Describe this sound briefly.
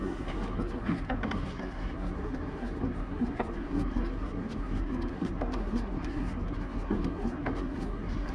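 Spiral-flute tap turned by hand in a milling machine's drill chuck, cutting a thread in aluminium: faint irregular clicks and rubbing as it goes straight through with almost no effort, over a steady low hum.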